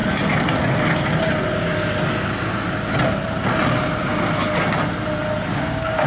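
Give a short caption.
Mini excavator's diesel engine working under load while its bucket digs into the road verge, with repeated crunching and scraping of soil and stones.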